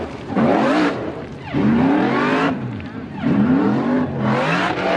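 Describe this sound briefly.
Formula Offroad buggy's race engine at full throttle on a steep hill climb, its revs rising and falling.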